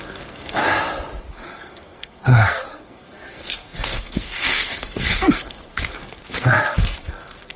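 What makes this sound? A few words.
breathing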